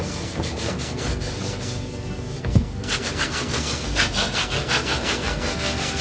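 A flushable toilet-cleaning sheet rubbed back and forth over hard surfaces in quick wiping strokes. The rubbing grows louder and more even about two and a half seconds in, at roughly four to five strokes a second, as the sheet wipes the floor.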